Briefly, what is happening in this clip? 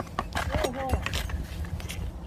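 Thin plastic flower pot being handled as a root-bound marguerite is worked loose from it: scattered clicks, knocks and scrapes of plastic, soil and leaves.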